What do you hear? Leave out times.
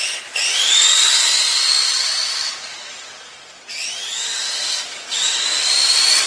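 Tamiya TT-01 radio-controlled car with a Tamiya Light-Tune brushed electric motor, whining as it drives. Each burst of throttle gives a rising whine that cuts off, over and over, louder as the car passes close.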